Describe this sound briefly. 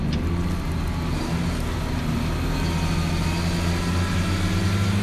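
GMC C8500 tandem-axle dump truck's engine pulling steadily as the truck works through deep, soft mud.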